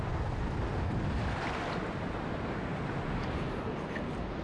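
Waves washing onto a sandy beach, with wind rumbling on the microphone. The rush swells about a second in, then settles to a steady level.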